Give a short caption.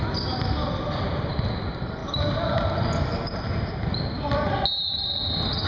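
Basketball game in a gym: the ball bouncing on the hardwood floor amid players' calls, echoing in the hall.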